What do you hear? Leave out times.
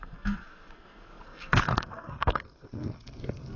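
Underwater sound on a diving camera.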